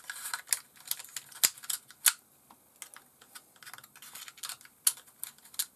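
Metal tweezers and wire leads clicking and tapping against a plastic RC buggy chassis as the leads are fed down through it: scattered light clicks with soft rustling, the sharpest about one and a half and two seconds in.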